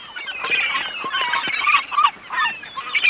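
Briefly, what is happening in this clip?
A flock of gulls calling: many short cries overlapping one another in a dense chorus.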